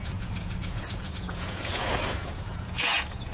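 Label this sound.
power tool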